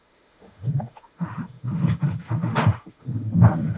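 Garbled, choppy voice over a failing video-call connection, breaking up and cutting in and out between moments of dead silence.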